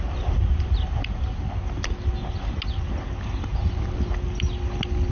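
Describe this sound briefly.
A riding pony's hooves thudding unevenly on the sand footing of an arena as it canters, with scattered sharp clicks.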